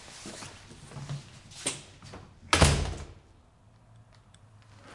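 A door is slammed shut about two and a half seconds in: one heavy bang that rings on briefly. Before it come a few faint knocks and rustles.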